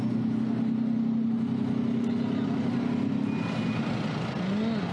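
Street traffic with a motor vehicle's engine idling, a steady low hum that fades out about three and a half seconds in. A voice is heard briefly near the end.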